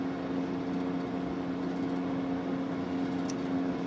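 Steady machine hum holding one pitch, like a fan or appliance running, with a single faint click about three and a half seconds in.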